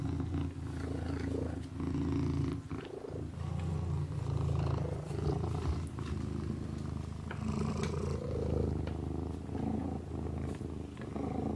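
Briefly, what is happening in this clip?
Kitten purring steadily close up.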